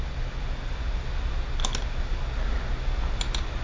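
Computer mouse clicking: two quick pairs of sharp clicks, about a second and a half apart, over a steady low hum.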